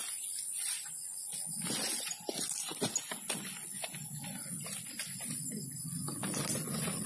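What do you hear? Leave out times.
A steady high-pitched insect drone.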